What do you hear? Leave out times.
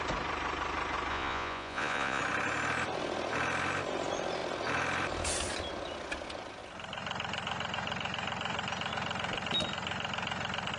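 Tractor engine running steadily, its tone shifting a couple of times.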